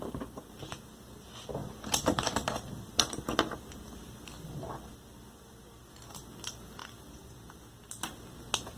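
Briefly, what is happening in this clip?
Plastic Lego bricks clicking and clattering as they are handled, snapped together and set down on a tabletop: irregular sharp clicks in scattered clusters.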